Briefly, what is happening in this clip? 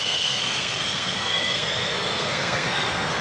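Jet airliner engines spooling up for takeoff.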